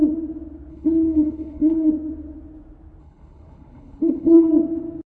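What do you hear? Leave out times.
Animal calls: about five short, low hoots.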